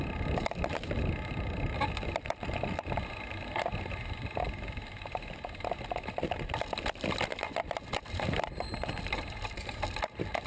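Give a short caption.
Garmin VIRB action camera on its bicycle mount rattling and knocking continuously as the bike rolls over pavement, with a low rumble of road and wind noise.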